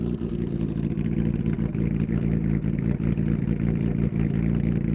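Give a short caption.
Twin-turbo straight-six race engine of the Hasemi Motorsport R32 Nissan Skyline GT-R.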